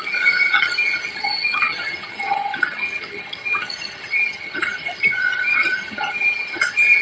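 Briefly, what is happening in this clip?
Automatic cutlery packing machines running.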